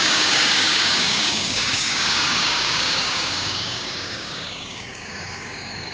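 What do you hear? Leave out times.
Heavy trucks driving past: diesel engines running with tyre and road noise.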